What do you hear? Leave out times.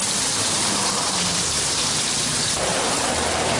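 Betok (climbing perch) fish frying in oil in a Teflon pan over a gas burner, a steady sizzling hiss.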